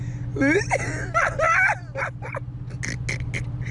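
A person laughing, with high squealing laughs in the first half and short breathy gasps after, over a steady low hum of an idling car heard from inside the cabin.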